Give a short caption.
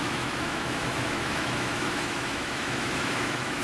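Steady loud din of an angle-steel section rolling mill: roller conveyors and the roll straightening machine running.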